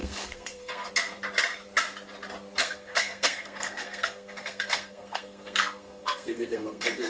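Small glass jars clinking and knocking against each other and the sink as they are handled and washed, in quick irregular clatters, over a steady low hum.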